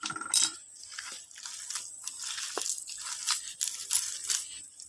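A hand squeezing and mixing coarsely ground, soaked red-lentil batter in a steel bowl, giving irregular soft, crunchy, squishy noises. A single sharp click a little under half a second in is the loudest sound.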